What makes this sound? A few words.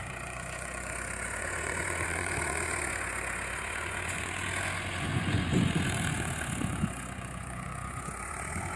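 tractor engine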